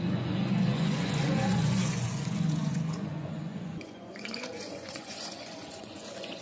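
Milk poured in a steady stream from a plastic bottle into a plastic mixer-grinder jar, splashing against the jar. A low hum runs under the first half.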